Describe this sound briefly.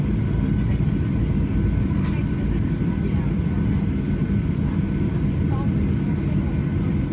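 Cabin noise inside a Boeing 737-700 taxiing on the ground: the steady low rumble of its CFM56-7 jet engines at taxi power.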